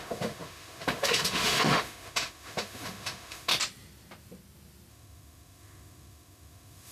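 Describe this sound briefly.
Irregular clicks, knocks and scraping of small lab apparatus being handled, in two bursts.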